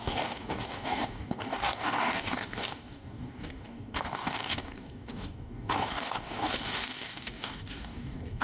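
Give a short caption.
Plastic packaging and bubble wrap crinkling in irregular bursts with short pauses as parts are unpacked and unwrapped by hand, with a few light knocks as items are set down.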